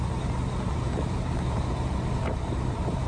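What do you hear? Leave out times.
Steady engine and road noise of a Freightliner Cascadia semi-truck, heard from inside the cab while driving.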